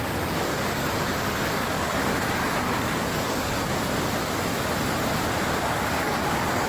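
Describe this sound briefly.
Whitewater rapid pouring over a rocky drop: a steady rush of water.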